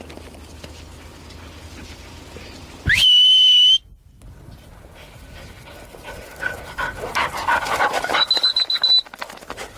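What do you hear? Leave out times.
Two blasts on a dog-training whistle.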